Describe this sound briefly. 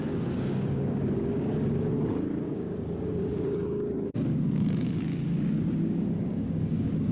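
Many motorcycles riding past one after another in a column, engines running and revving, the pitch of each falling as it passes.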